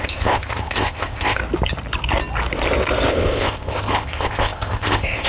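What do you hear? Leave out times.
Close eating sounds: chewing and slurping of jjamppong noodles and rice, with chopsticks clicking against metal plates.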